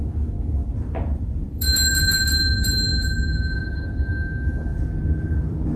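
Hand-held altar bell shaken by the altar server in a quick run of several strikes about one and a half seconds in, its ringing then fading away over the next few seconds: the bell rung at the consecration during the silent Canon of the Latin Mass.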